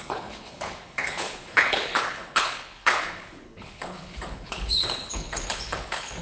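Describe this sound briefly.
Table tennis rallies: the ball clicking sharply off the bats and bouncing on the table in quick back-and-forth runs, with short pauses between points.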